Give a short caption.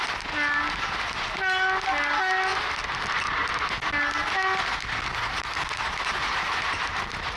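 Passenger train running at speed, its steady rushing wheel and wind noise heard from the coach.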